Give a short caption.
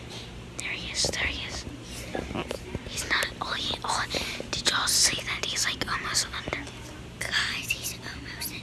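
A person whispering in short bursts on and off, over a faint steady low hum.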